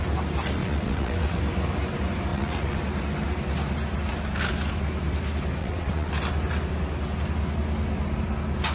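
Heavy machinery running with a steady low engine rumble and hum as the oil rig module is moved over snow. Short sharp creaks and cracks break through about four times, the last ones near the end.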